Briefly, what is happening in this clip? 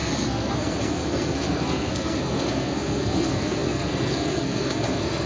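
Diesel engine of a Sany SR150C rotary drilling rig running steadily at a constant speed, a low, even rumble.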